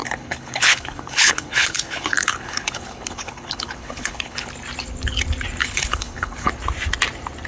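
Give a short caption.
Two dogs eating rice and bone scraps off paving.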